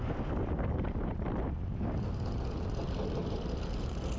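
A scooter in motion: its engine running and tyres on the road, mixed with wind buffeting the microphone as it rides along.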